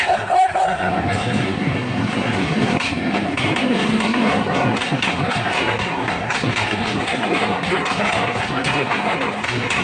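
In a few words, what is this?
train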